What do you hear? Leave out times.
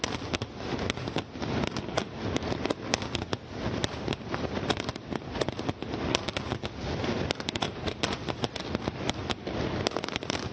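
Fireworks display: aerial shells bursting in a continuous barrage, many sharp bangs and crackles packed closely together without a pause.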